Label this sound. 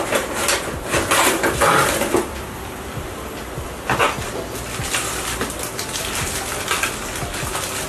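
plastic wrapping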